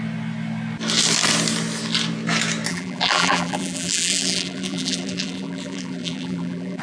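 Dry, crisp sheets of roasted nori and their cellophane packet being handled and pulled apart, giving faint irregular crinkling and tearing crackles with one sharp crack about halfway through.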